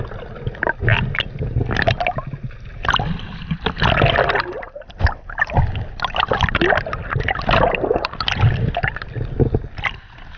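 Choppy sea water sloshing and gurgling around a camera held at the surface, with splashes and bubbles as it dips under and comes back up.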